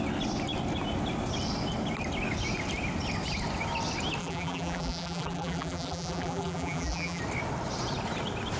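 Birds chirping and calling over a steady low rumble, with the soft hoofbeats of a horse walking on grass.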